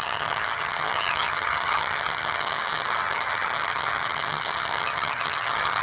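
Steady outdoor background hiss, with faint, brief bird chirps scattered through it.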